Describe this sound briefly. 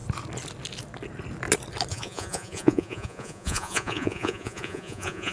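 Close-miked eating of cheese pizza: bites and chewing with wet, sticky mouth sounds and a few sharp crunches of crust.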